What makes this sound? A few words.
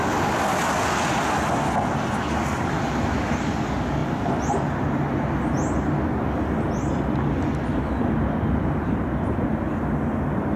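diesel locomotive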